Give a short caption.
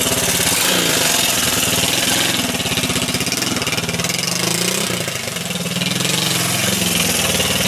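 Honda 250 trials motorcycle engine revving up and down in repeated blips of throttle as the bike picks its way over rocks and roots.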